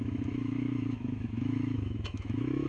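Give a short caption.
Welsh Pit Bike's small single-cylinder four-stroke engine running steadily under load on a dirt trail.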